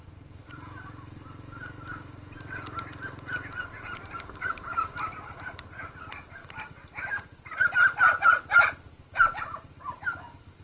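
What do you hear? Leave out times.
Birds calling.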